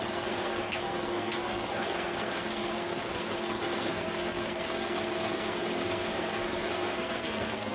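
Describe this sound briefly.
Ford Escort ZX2's 2.0-litre four-cylinder engine running hard on track, heard from inside the cabin over wind and road noise.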